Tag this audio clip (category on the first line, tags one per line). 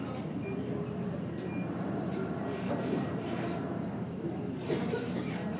Soundscapes > Indoors
ambience
people
airport
gate